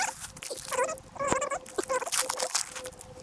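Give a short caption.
Plastic bag crinkling and rustling in the hands as it is opened and handled, with a few short, wavering chirps mixed in.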